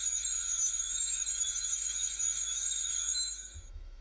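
Altar bells rung in a continuous jingling peal at the elevation of the chalice during the consecration. The ringing cuts off sharply just before the end.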